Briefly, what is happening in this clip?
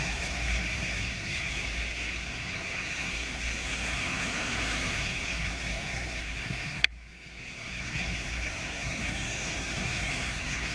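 ATV engine running under throttle while riding over snow.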